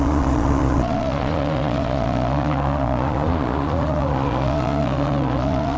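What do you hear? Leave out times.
FPV camera drone's motors whining, their pitch swinging up and down with the throttle, over the BMW E36 328is's M52 straight-six engine and its tyres skidding through a drift.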